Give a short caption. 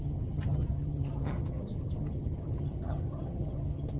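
Walking outdoors: a low wind rumble on the microphone, a steady high insect buzz, and scattered faint steps on dirt and grass.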